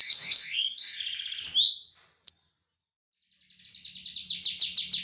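Domestic canary singing: fast runs of repeated chirps and a buzzy rolled note, then a break of about a second of silence, then a long, very fast trill of quickly repeated falling notes that grows louder.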